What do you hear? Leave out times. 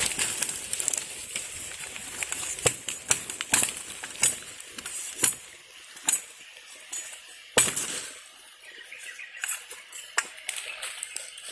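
Thin bamboo stems being chopped and pulled out with a long knife: a run of sharp knocks and clacks of the blade on the cane over the rustle of bamboo leaves.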